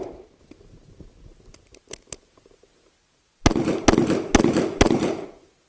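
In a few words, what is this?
handgun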